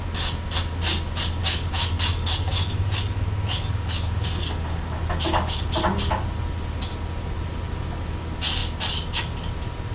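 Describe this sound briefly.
Light metallic clicks and clinks of hand tools and parts as a dirt bike's carburetor is refitted.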